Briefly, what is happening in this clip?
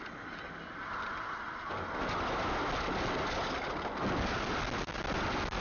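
Car cabin rumble while driving at speed.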